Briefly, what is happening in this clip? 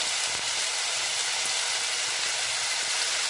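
Mixed vegetables (carrot, peas, peppers, onion) sizzling in hot oil in a pan, a steady hiss, as shredded cabbage is added on top.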